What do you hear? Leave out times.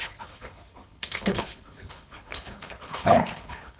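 A dog making two short whining sounds, with scuffing and clicking noises around them.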